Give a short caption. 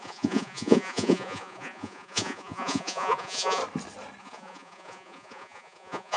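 A husky panting and snuffling as he noses at a chocolate Easter egg.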